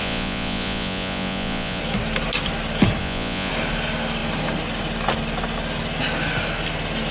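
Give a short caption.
Gas-powered leaf blower running steadily outside the bus, heard as a muffled low hum, with a few sharp clicks and taps close by.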